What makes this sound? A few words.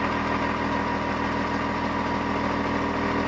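diesel engine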